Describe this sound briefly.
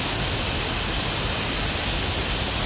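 Crickets chirring in one steady high-pitched trill, over a faint even hiss.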